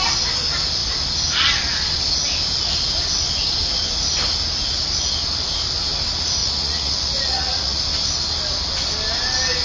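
Steady, high-pitched chorus of night insects, with faint voices of distant people talking now and then, clearest near the end.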